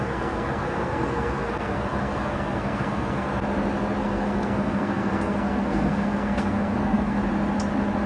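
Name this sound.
ventilation fan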